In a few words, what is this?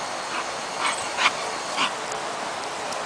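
puppy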